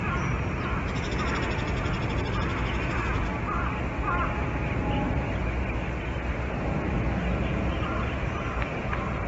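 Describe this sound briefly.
Steady low rumble of a four-engined jet airliner passing high overhead.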